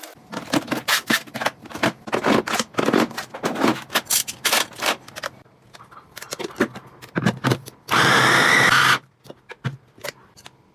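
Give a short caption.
A run of short clicks, taps and plastic knocks from household gadgets being handled: an egg drawer being slid out and plugs being fitted into a power strip.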